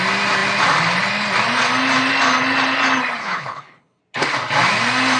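Countertop blender motor blending a thick soy pâté: it runs for about three and a half seconds, picking up speed partway through, spins down and stops, then starts again half a second later and keeps running.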